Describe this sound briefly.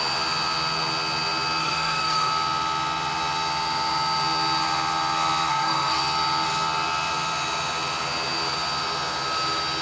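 Battery-electric scale model Westland Lynx helicopter running, with its motor whine and rotor blades turning steadily.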